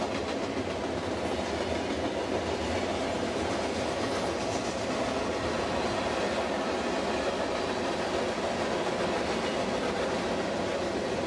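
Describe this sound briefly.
Freight cars of a mixed freight train rolling past at speed: a steady rumble and rattle of steel wheels on the rails and the cars' bodies.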